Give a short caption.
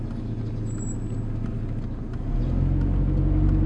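1993 SAAB 900 Turbo S's 2.0-litre 16-valve turbocharged four-cylinder engine, heard inside the cabin while driving.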